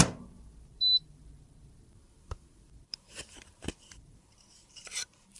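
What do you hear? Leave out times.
A small metal spatula scraping and crumbling pressed powder out of a compact, making a run of crisp scratches, crunches and clicks.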